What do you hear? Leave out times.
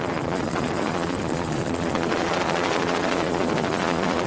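Helicopter turbine engine and rotor heard from inside the cabin.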